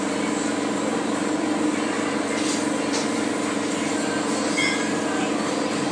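Steady mechanical hum with a few held low droning tones, the background machinery noise of a cafe, with a couple of faint clinks about halfway through.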